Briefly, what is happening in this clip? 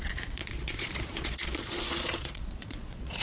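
Snap-off utility knife blade slicing through a grid-scored bar of dry soap, the small cubes crunching and crackling off in repeated short strokes.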